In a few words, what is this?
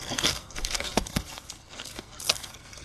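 crow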